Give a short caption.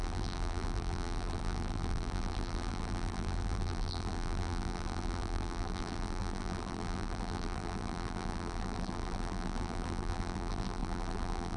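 Steady low rumble of street traffic, with a few faint short high chirps scattered through.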